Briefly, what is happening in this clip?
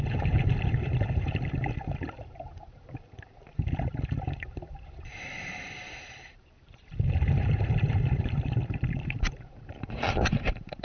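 Scuba diver breathing through a regulator underwater.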